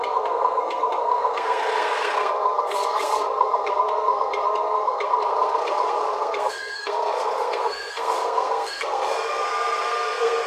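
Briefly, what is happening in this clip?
Electric tipper motor and gears of an Amewi Arocs 1:16 RC dump truck whirring and grinding steadily as the dump bed tilts, the sound changing a few times as the bed moves.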